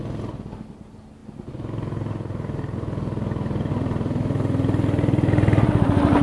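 Small single-cylinder engine of a home-built pit bike running under way. It dips briefly about a second in, then grows steadily louder as the bike rides closer.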